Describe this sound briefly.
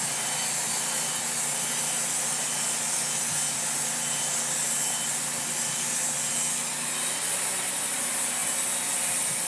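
Wood-Mizer LT40 portable band sawmill running under load, its band blade cutting lengthwise through a reclaimed Douglas fir piling: a steady engine note under the continuous rasp of the blade in the wood.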